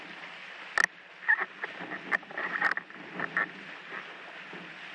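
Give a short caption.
Water rushing and splashing against a windsurf board sailing through light chop, swelling in uneven surges, with frequent sharp knocks and rattles from the board and rig.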